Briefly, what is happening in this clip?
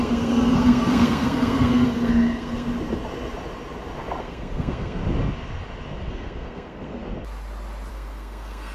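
Class 55 Deltic diesel locomotive with its Napier Deltic two-stroke engines.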